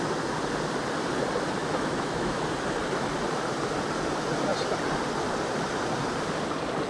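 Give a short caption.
Mountain stream rushing over rocks, a steady rush of water that shifts in loudness and tone several times at cuts between clips.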